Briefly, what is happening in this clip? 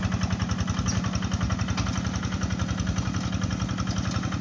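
Single-cylinder diesel engine of a Quick two-wheel hand tractor running steadily with a rapid, even chugging while plowing a flooded rice paddy.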